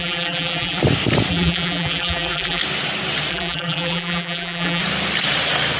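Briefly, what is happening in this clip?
Outdoor ambience: birds chirping over a steady hiss.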